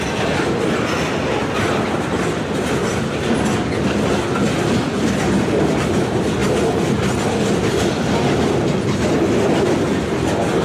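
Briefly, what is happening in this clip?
Boxcars of Pan Am Railways freight train POAY rolling steadily past, their steel wheels running on the rails.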